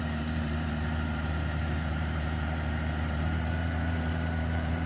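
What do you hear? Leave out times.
Šálek Cabrio 47 hp compact tractor's engine running steadily under load, with its rear-mounted Stark KM 155 flail mulcher spinning as it mulches grass; a continuous drone.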